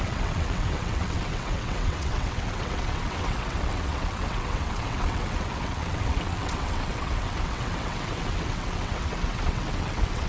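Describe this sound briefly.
Heavy monsoon rain pouring steadily onto a wet street and pavement, with a low rumble underneath.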